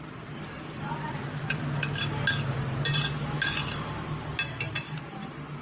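Metal spoon and fork clinking and scraping against a plate while eating, about a dozen short sharp clinks, most of them between about one and a half and five seconds in. A low steady hum runs underneath.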